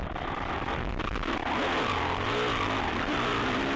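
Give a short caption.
Enduro motorcycle engine heard from onboard, loud, revving up and falling back again and again as the bike is ridden through soft sand.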